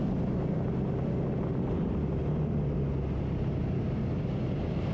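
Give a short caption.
Suzuki V-Strom 650's V-twin engine running steadily under way, with wind rushing over the bike.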